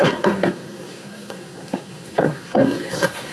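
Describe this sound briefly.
Wooden parts being handled on a plywood board: light knocks and rubbing.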